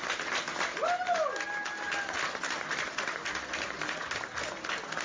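Restaurant diners applauding steadily, with a short rising-and-falling cheer from one voice about a second in.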